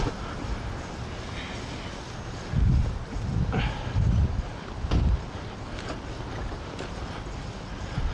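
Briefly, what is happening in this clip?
Wind buffeting the microphone of an action camera mounted on a moving bicycle, over the rumble of tyres on the road, with a few sharp knocks from the bike going over bumps.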